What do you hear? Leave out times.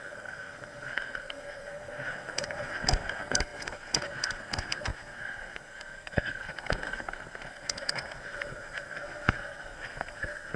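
Mountain bike rolling over a dirt singletrack: a steady whir of tyres and drivetrain.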